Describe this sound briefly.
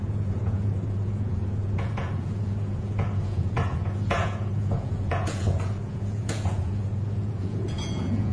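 Long knife clinking and scraping against a metal cake turntable as a chocolate sponge cake is sliced, in scattered irregular clicks, over a steady low hum.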